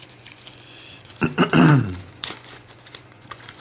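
Clear plastic bag crinkling as it is cut open with scissors and a decal sheet is worked out of it, with a sharp snip-like click a little past halfway. A brief wordless voice sound, falling in pitch and louder than the plastic, comes just before the click.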